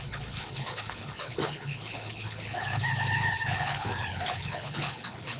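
Rabbit chewing a watermelon slice, a scatter of small crisp crunching clicks. About two and a half seconds in, a rooster crows faintly for under two seconds.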